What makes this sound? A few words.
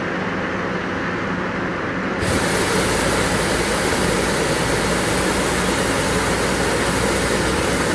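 balloon burner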